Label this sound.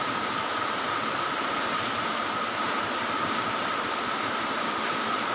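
rain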